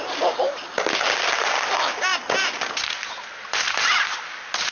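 A Roman candle firing: four sharp pops spread over a few seconds, with young voices yelling and shrieking in between.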